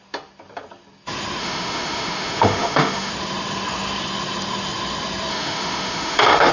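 An enamel saucepan knocking against the cast-iron ring on a portable gas stove: a few faint clinks, two sharp knocks close together a couple of seconds in, and a quick run of clattering knocks near the end. A steady hiss starts about a second in and runs under them.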